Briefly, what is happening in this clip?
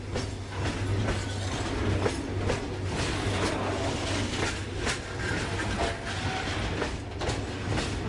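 Goods train wagons rolling directly overhead, heard from between the rails: a loud, steady rumble of steel wheels on the track, with a continual irregular clatter of clanks as the wheels cross the rail joints.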